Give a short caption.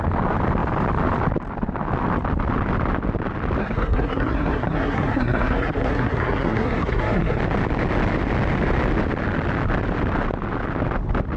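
Steady wind noise buffeting a microphone mounted outside a Ford Fiesta as it drives along a snow-covered road, with the car's road noise underneath.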